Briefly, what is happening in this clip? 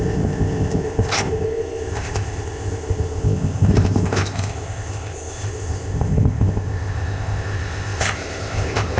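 Nissan/Hanix 450 mini excavator's diesel engine running steadily while its hydraulics are worked, with a whine that comes and goes and shifts pitch as the boom, arm and swing move. Several sharp clanks from the arm, bucket and tracks are scattered through it.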